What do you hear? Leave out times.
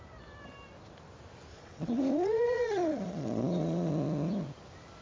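Cats yowling at each other in a fight: a string of long, drawn-out caterwauls whose pitch rises and falls, loud high yowls trading off with lower, quieter moaning calls.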